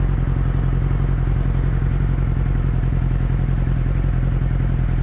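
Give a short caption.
Sport motorcycle engine running steadily at cruise.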